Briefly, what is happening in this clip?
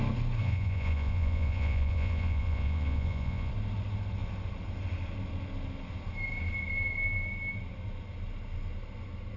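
Air-cooled flat-four engine of a VW Type 2 bay-window bus running on the road, its pitch dipping and climbing as the speed changes.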